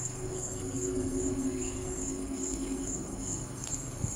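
Forest insects calling: a high chirp pulsing about two or three times a second over a steady high buzz, with one sharp click near the end.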